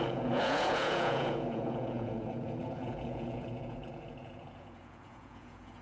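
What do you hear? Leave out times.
1969 Chevrolet Chevelle's V8 idling steadily through its dual exhaust.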